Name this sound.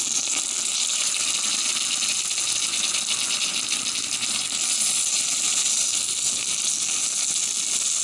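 sizzling meat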